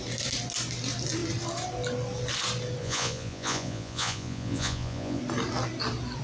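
Raw curly green-leaf lettuce being torn and chewed close to the microphone: a series of sharp, crisp crunches and crackles at irregular intervals.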